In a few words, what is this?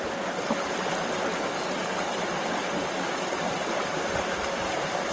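ambient noise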